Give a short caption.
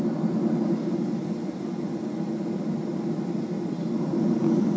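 Boeing 737-800's CFM56 turbofan engines heard from inside the cabin: a moderate steady hum.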